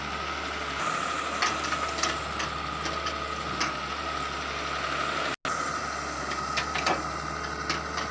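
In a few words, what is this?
excavator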